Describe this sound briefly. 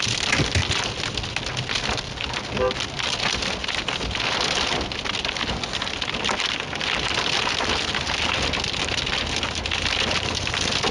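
Hail and heavy rain pelting a car's roof and windshield: a dense, loud clatter of hard hits over a steady rush.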